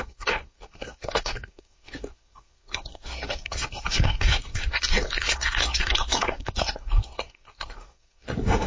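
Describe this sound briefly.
Puppy chewing and crunching watermelon, in several bursts of crunching with short pauses between.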